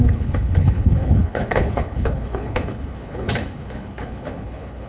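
Scattered sharp clicks and knocks of small plastic tools and parts being handled on a children's ride-on toy car, thickest about two to three seconds in and thinning out towards the end.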